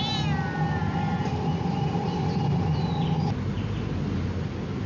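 Tabby kitten meowing: one long call that falls in pitch, then a fainter one. A steady low hum runs beneath and stops about three and a half seconds in.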